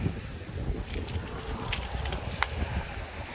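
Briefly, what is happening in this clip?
Wind buffeting the microphone of a handheld phone.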